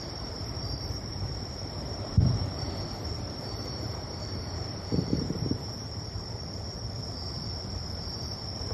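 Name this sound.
cricket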